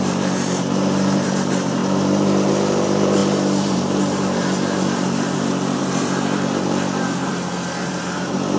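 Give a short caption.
A bench grinder running steadily while the soft cushioned sole of a running shoe is pressed against its spinning wheel and sanded down. The grinding swells and eases a few times as the sole is pressed on and moved about.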